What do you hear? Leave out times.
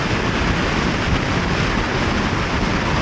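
Motorcycle riding at speed: loud wind rush on the microphone over a steady engine hum.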